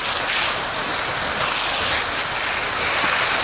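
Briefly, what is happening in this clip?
Fire hose nozzle spraying a steady jet of water onto burning debris: a continuous rushing hiss.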